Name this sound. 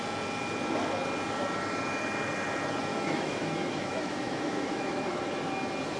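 machinery hum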